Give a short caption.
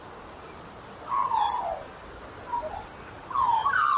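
Australian songbird calling.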